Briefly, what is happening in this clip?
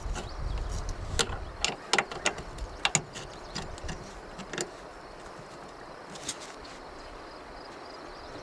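Scattered clicks, knocks and clinks of camp gear being handled: a hose fitting under the van, a metal pot and wooden cabinet shelves, over steady background noise.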